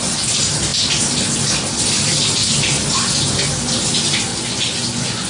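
Shower water running from a showerhead: a steady hiss of falling water with irregular spatters.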